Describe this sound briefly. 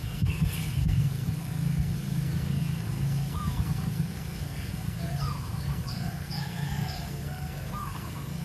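Birds calling.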